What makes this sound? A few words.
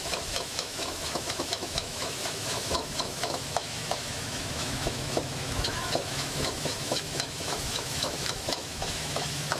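wok stir-frying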